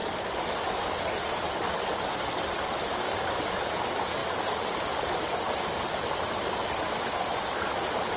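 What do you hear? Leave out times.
A shallow brook babbling over rocks and gravel: an even, unbroken rush of water.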